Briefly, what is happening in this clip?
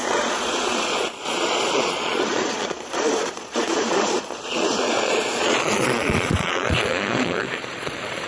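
Speech from a portable FM radio's small speaker, indistinct and mixed with hiss.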